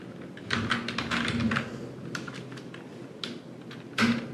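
Typing on a computer keyboard: irregular clusters of short key clicks with pauses between them. A brief low hum sounds about four seconds in.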